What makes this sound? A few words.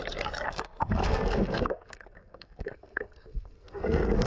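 water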